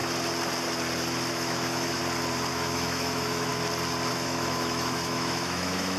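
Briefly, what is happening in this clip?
1999 Mariner 15 hp short-shaft outboard driving a small dory, with water and wind rushing past.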